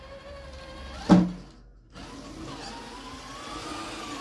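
RC rock crawler's electric motor and gears whining under load as it climbs a steep ramp. About a second in there is one short loud sound. After a brief pause the motor whines again, its pitch slowly rising.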